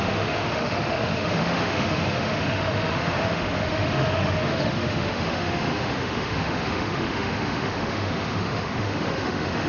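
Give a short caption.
Pair of ÖBB class 1020 electric locomotives running through a yard with a freight train, giving a steady rumbling noise.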